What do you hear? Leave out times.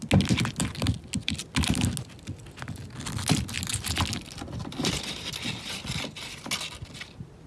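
A red-backed two-forked stag beetle and a Palawan giant stag beetle grappling on cork bark: dry scratching of claws on the bark and clicks of their hard shells and mandibles knocking, in bursts, with a few sharper clicks among them.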